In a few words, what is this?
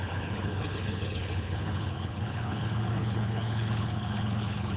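freight train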